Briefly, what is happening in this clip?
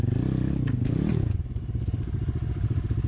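Small single-cylinder dirt bike engine running at low revs.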